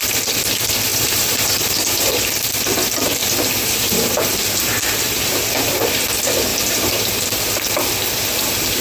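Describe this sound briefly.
Chopped onion frying in hot oil in a nonstick pan: a steady sizzle with scattered crackles and pops. A wooden spatula stirs it now and then, with occasional clicks against the pan.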